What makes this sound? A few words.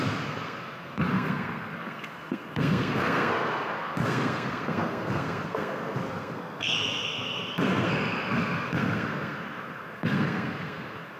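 basketball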